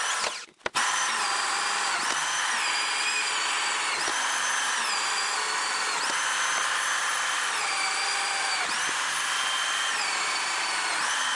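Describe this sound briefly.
Electric drill boring holes through a steel knife blank, its motor whine dipping and recovering again and again as the bit bites into the steel.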